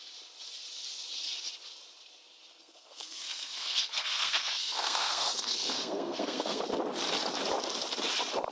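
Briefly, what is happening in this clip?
Snowboard edges carving and scraping over hard-packed piste snow: a rasping, crackly hiss that swells and fades with each turn.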